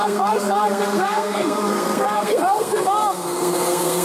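Several TAG 125cc two-stroke kart engines racing, their pitch rising and falling in short swoops as the karts brake and accelerate through a corner.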